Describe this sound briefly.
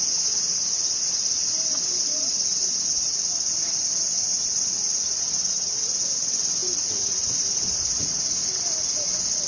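A steady, unbroken high-pitched chorus of insects in summer.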